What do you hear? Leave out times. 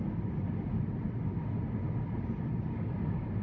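Cabin noise of an Airbus A321-231 landing: a steady low rumble of its IAE V2500 engines, airflow and wheels as it touches down and rolls out with the ground spoilers raised.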